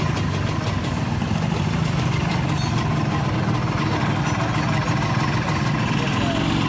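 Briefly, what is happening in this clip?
A Yamaha motorcycle engine running steadily.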